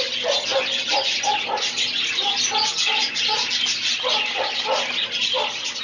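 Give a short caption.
Budgerigars chattering and warbling without pause, a dense stream of high chirps and squawks, with clusters of lower notes now and then.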